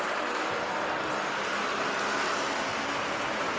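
Boeing 777-300ER's GE90 jet engines giving a steady, loud rushing noise as the airliner rolls out along the runway after touchdown.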